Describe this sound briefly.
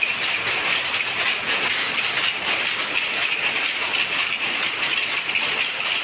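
Jacquard power looms running together in a continuous, dense mechanical clatter.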